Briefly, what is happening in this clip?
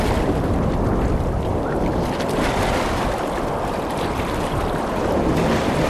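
Ocean surf breaking on a beach.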